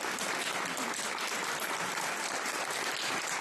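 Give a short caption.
Concert audience applauding steadily, a dense patter of many hands clapping.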